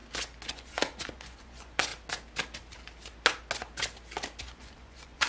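A deck of tarot cards being shuffled by hand: a run of short, sharp card clicks about three a second, slightly irregular, as the cards are passed from hand to hand.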